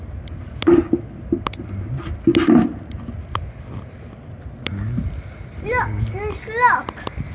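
Children's voices calling out, with two loud short shouts and then a run of rising-and-falling chattering calls near the end. Sharp clicks are scattered throughout.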